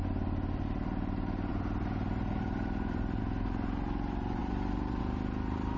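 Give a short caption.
Honda Varadero 125's small V-twin engine running as the motorcycle rides.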